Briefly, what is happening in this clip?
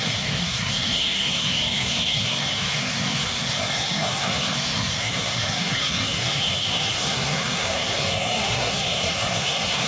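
F-16D fighter jet's single turbofan engine running, a steady loud roar with a high whine on top.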